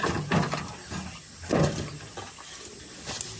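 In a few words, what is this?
shovel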